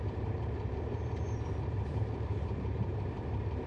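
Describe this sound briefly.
Cummins ISL9 inline-six diesel engine of a 2012 NABI 40-foot transit bus, heard from on board, running at a steady, even drone.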